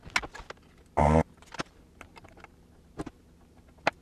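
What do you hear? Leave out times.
Scattered small clicks and light metallic clatter of capacitor leads, pliers and a soldering iron being handled against a steel amplifier chassis during a recap.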